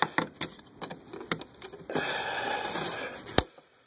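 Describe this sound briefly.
Clicks and knocks of the new cover being worked into place over a casement window's crank operator.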